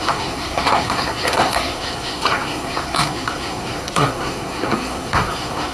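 Light, irregular clicks and taps, roughly one a second, of small metal precision shims and spacers being handled and slipped onto the bolts of a carriage plate.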